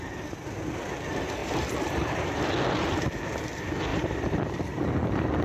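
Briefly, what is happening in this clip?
Motorcycle ride: wind rushing over the microphone, with the bike's engine running underneath, steady throughout.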